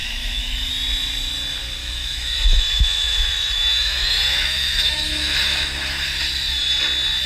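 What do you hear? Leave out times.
Blade 700 X electric RC helicopter spooling up.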